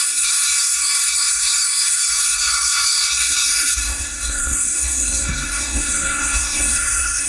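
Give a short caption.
High-speed rotary engraving handpiece whining as a small round bur cuts across a titanium knife handle scale, levelling the carved background in criss-cross strokes. The whine changes pitch a few times.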